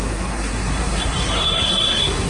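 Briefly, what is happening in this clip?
Engine and road noise of a vehicle driving along a street, heard from inside, a steady low rumble with passing traffic.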